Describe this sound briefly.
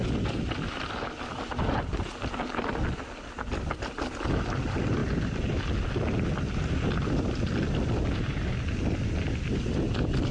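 Wind buffeting the microphone of an action camera on a mountain bike riding down a rocky gravel trail, over a steady rumble of the tyres on the dirt.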